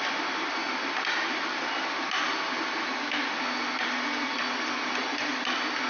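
Irregular sharp clicks, roughly one a second, from a plastic squeegee knocking on the glass heat bed as MonoKote film is pressed down and its edges stuck. A steady low hum runs underneath.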